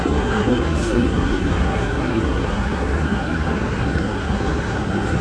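Running noise heard aboard a JR Musashino Line electric train: a steady rumble of wheels on rail, with a faint whine that falls slowly in pitch.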